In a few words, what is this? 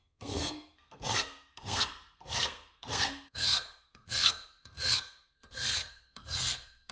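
file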